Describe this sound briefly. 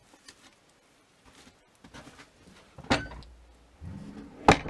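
Wooden knocks, clicks and footsteps of someone moving about an old plank-built barn on boards and straw.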